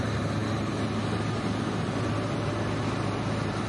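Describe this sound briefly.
Steady, unbroken drone of workshop machinery running, with a constant low hum under a dense wash of noise.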